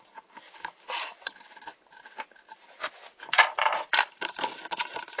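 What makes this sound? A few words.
chisel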